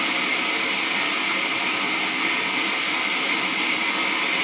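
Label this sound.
band sawmill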